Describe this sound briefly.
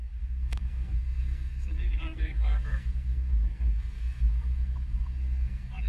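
A boat's 115 hp outboard motor running steadily under way.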